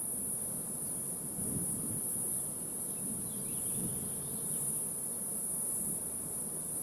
SMIP RANCH, D.R.A.P., San Mateo County, CA, USA - Forest Road I
I took an afternoon walk. Attempted to walk the whole trail but got lost. Recording on the "forest road" by Dialogue on the start of my trip.